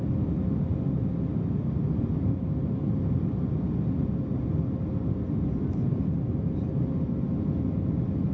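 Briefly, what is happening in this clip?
Steady cabin roar of an Airbus A319-100 climbing after takeoff, heard inside the cabin from a window seat near the wing: jet engine and airflow noise with a faint steady hum.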